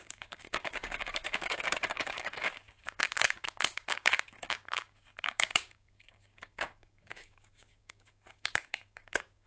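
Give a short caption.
Kinder Joy egg packaging being unwrapped by hand.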